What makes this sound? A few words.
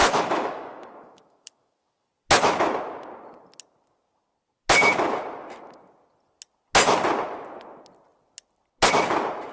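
pistol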